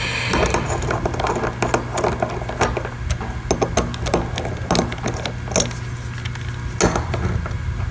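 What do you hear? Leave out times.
Scattered small metal clicks and ticks of a T-handle hex key working socket head cap screws, snugging the seal cap down onto a stainless centrifugal pump back plate.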